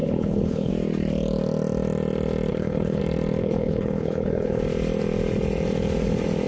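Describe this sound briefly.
Motorcycle engine running while riding, mixed with a rushing noise.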